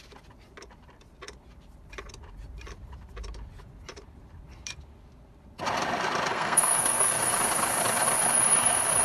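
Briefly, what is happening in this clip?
Light clicks as a carbide-tipped hole saw is fitted in a milling machine's drill chuck.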